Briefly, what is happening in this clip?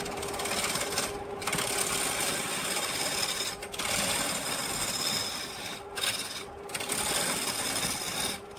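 Turning gouge cutting into a large wooden log spinning on a wood lathe: a continuous rough, hissing scrape of wood being shaved away, broken by brief gaps when the tool eases off.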